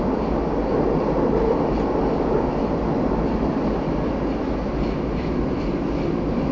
Мичуринский проспект, Москва, Россия - In the subway train